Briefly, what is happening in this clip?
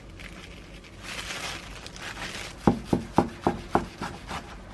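Cling film and plastic gloves crinkling and rustling as a rice ball is wrapped and squeezed.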